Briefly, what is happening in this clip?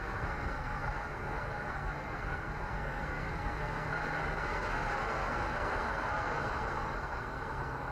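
Steady wind rush and road noise of a vehicle on the move, slowly swelling and easing in level.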